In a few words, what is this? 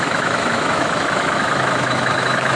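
diesel engine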